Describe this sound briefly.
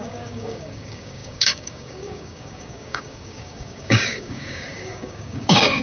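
Raw eggs being cracked by hand into a small steel bowl: a series of separate sharp taps and cracks of shell.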